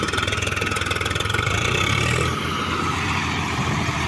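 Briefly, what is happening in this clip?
Swaraj 735 FE tractor's three-cylinder diesel engine running under load as it pulls a sand-loaded trolley.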